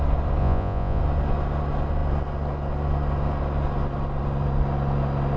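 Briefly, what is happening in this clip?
Can-Am Spyder three-wheeler's engine running steadily at a low town speed.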